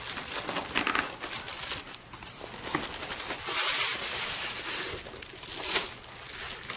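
Cardboard box and plastic packaging rustling and crinkling as a protein skimmer is slid out of its packing, loudest about halfway through, with a single sharp knock about five and a half seconds in.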